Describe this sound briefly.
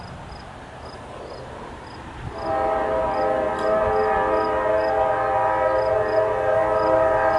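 Diesel locomotive air horn sounding for a grade crossing.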